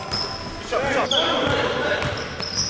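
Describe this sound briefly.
Indoor basketball game: a basketball bouncing on the gym floor, with players' voices calling out on the court.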